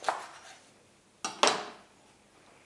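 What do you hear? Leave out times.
Crisp savoy cabbage crunching and crackling as it is cut and handled on a cutting board: several scattered crunches.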